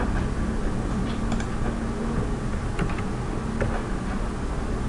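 A few scattered computer keyboard and mouse clicks, spaced well apart, over a faint steady hum.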